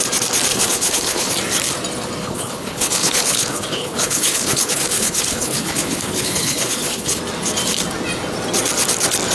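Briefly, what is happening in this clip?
Aerosol spray paint can hissing as paint is sprayed on.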